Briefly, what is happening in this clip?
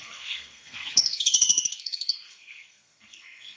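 Lovebirds chirping: runs of rapid, high-pitched chirps and chatter with short breaks between them.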